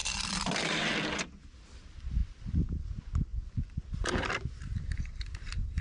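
A small die-cast toy car rolling and scraping along a weathered wooden board for about a second and a half, followed by irregular bumps, knocks and rustles of the toy being handled.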